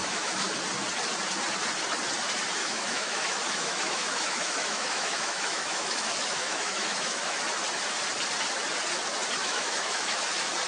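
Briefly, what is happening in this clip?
Heavy rain pouring down steadily.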